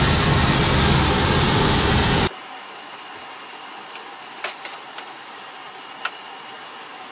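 Loud, steady rushing noise inside a B-52 cockpit, which cuts off abruptly about two and a half seconds in to a quieter steady hiss. A few sharp clicks follow as the cockpit controls by the rudder trim knob are handled.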